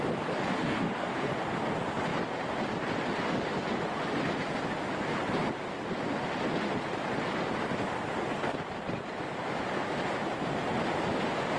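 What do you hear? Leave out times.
Steady roar of a Lockheed Martin C-130J Hercules' four turboprop engines as the aircraft taxis, mixed with wind buffeting the microphone.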